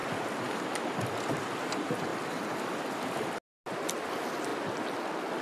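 Steady rush of fast-flowing, choppy floodwater around a small boat, with no engine running. It drops out completely for a moment about two-thirds of the way through, then carries on the same.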